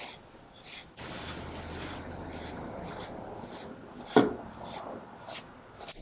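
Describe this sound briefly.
EquiGroomer de-shedding brush raking through a long-haired cat's coat.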